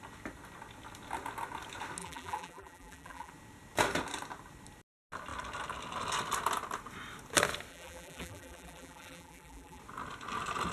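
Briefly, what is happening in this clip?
Toy articulated bus and toy tram rolling across a cardboard layout, their plastic wheels and running gear whirring and rattling in several short bursts.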